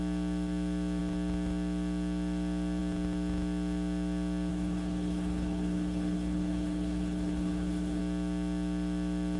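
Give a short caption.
A steady electrical hum made of a few constant tones, unchanging throughout, with faint occasional ticks.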